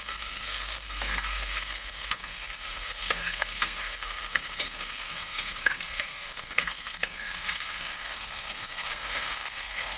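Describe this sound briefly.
Sliced onions sizzling in an aluminium pressure-cooker pot on a gas stove, a steady frying hiss, while a metal spoon stirs them and clicks and scrapes against the pot.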